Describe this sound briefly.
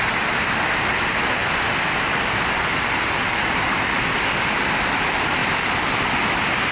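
Whitewater rapids of a mountain river rushing over boulders.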